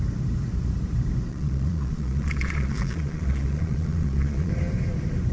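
A steady low rumble with a few light clicks about halfway through.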